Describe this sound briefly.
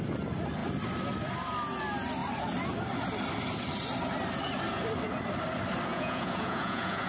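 A twin-engine helicopter with a shrouded fan tail rotor comes in to land and keeps running on the ground.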